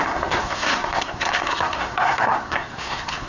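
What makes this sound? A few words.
paper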